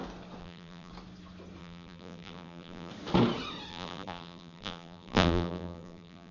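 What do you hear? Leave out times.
A door being handled and shut.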